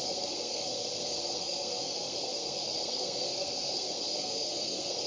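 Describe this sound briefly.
Steady hiss of a test-noise signal played through a loudspeaker with a JBL ring-radiator tweeter.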